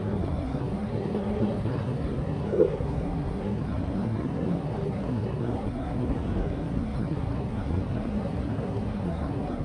Inverno - Paradela, Salto de Castro Mapa Sonoro do rio Douro Winter soundscape in Paradela, Portugal Douro River Sound Map